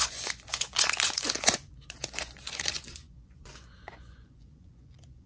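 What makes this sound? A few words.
foil wrapper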